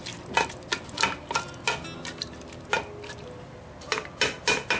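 A black ladle stirring raw marinated meat pieces with onions, lentils and spices in a steel pressure cooker: irregular wet scrapes and knocks against the pot, with a cluster of sharper knocks near the end.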